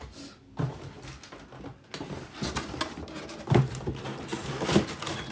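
Cardboard box being handled on a wooden workbench: a knock as it is set down, then its flaps and cardboard inserts scraping and rustling, with two sharper knocks near the end.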